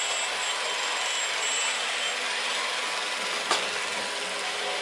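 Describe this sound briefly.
Model railway train running on Märklin C-track with LUX track-cleaning cars (8810 track vacuum, 9010 track grinder) in action: a steady whirring hiss from their motors.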